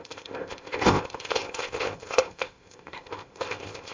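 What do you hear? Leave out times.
Clear plastic packaging being handled: a thin plastic bag and blister tray crinkling and rustling in irregular bursts, with light clicks and taps as parts are pulled out.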